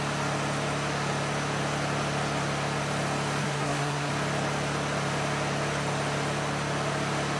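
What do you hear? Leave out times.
Honda EU2000i inverter generator's single-cylinder four-stroke engine running at a steady speed, an even hum with no change in pitch or level.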